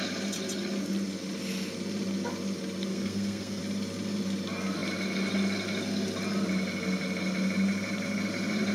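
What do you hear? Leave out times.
Radio-controlled King Tiger tank model's sound unit playing a steady, simulated tank-engine rumble while the model drives, its swells matched by the proportional smoke unit's exhaust puffs.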